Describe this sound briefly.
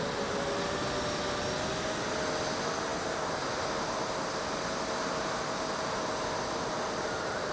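Six Multistar Elite 2204 brushless motors spinning Gemfan three-blade props on a hexacopter in flight, heard from its onboard camera. A steady whine whose pitch drifts lower and higher as the throttle changes, over a constant rushing noise.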